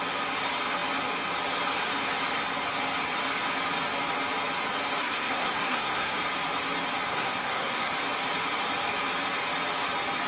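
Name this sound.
gas torch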